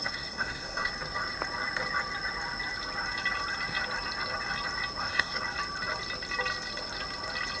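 Cooking oil heating in a frying pan on low heat, crackling faintly with small irregular pops.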